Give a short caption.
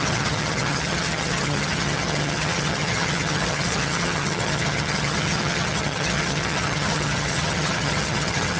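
Nakajima Sakae 21 fourteen-cylinder radial engine of an A6M5 Zero fighter running steadily at low power on the ground, propeller turning.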